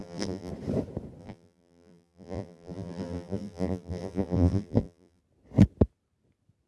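Handling noise on a handheld camera's microphone: rustling and rubbing as it is moved about, in two stretches with a short pause between, then two sharp knocks about six seconds in.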